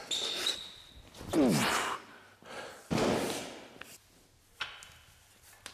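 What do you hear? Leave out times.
A strongman throwing a heavy sandbag over a bar: the bag lands with an echoing thud.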